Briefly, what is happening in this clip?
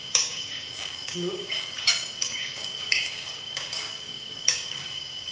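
Metal spoons clinking and scraping against ceramic plates while eating.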